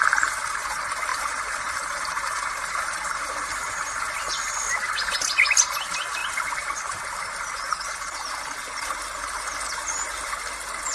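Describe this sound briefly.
Nature-sound background track: small birds chirping and trilling over a steady hiss like running water.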